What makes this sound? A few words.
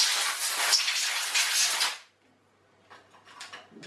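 air blow gun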